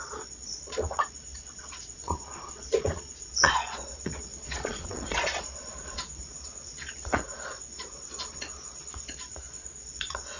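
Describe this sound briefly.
Close-up eating sounds: wet chewing and smacking of mouthfuls of rice and curry, with fingers squelching as they mix rice on the plate, in many short clicks and smacks. A steady high-pitched whine runs under it throughout.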